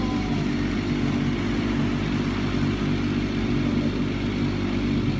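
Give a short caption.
MV Agusta F3 race bike's three-cylinder engine idling steadily, warming up after its first start of the day.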